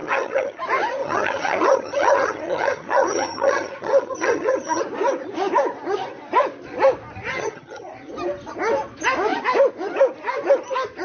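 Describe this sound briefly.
Dogs barking, short barks coming thick and overlapping almost without a break, dropping off briefly a few times.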